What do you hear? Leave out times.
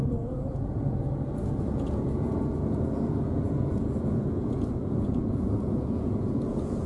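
Car engine and road noise heard inside the cabin while driving, a steady low running sound whose pitch rises and falls a few times.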